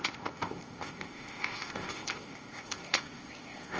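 Slime being kneaded and squeezed by hand in a plastic tub: faint, irregular little clicks and pops, with one sharper click about three seconds in.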